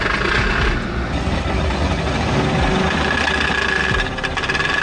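2022 Hyundai Santa Cruz's 2.5-litre turbo four-cylinder running under light throttle while its stuck wheels spin on slip-test rollers, the truck making no progress with its all-wheel-drive lock engaged. A rapid rattle and a steady high whine join about three seconds in.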